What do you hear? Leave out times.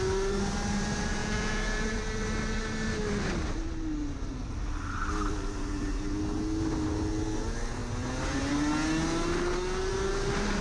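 Rotax Max Senior single-cylinder 125 cc two-stroke kart engine at full racing effort. Its pitch climbs on the straights and drops away under braking several times.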